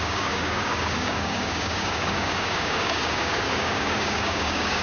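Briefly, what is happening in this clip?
Diesel engine of a Shantui DH17C2 crawler bulldozer running steadily under load as it pushes rock, together with other heavy earthmoving machines working close by.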